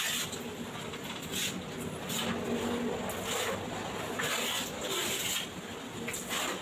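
Tile nippers biting chips off the edge of a narrow ceramic tile strip: a handful of short, crunchy snaps spread a second or so apart.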